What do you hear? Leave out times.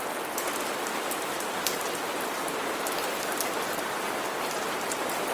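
Steady rain falling on a roof: a dense, even hiss scattered with many small drop ticks.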